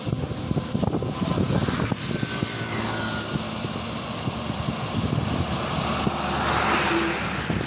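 Trucks passing close on a road: engine rumble and tyre noise, swelling as one goes by about six to seven seconds in.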